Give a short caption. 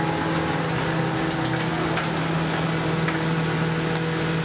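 Rear-loading garbage truck's engine and rear compactor running, a steady pitched drone with a noisy mechanical hum and no change in speed.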